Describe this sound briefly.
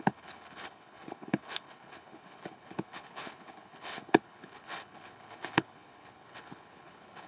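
Craft knife blade trimming a tiny plastic cube centre piece held in metal tweezers: about ten sharp clicks at uneven intervals.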